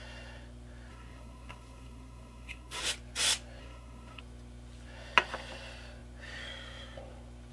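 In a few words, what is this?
aerosol spray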